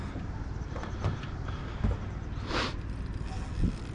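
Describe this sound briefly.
Steady low running hum of the jon boat's motor, with a few light knocks on the aluminium hull.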